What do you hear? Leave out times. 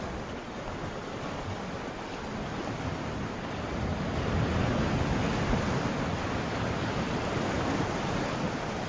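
Ocean surf.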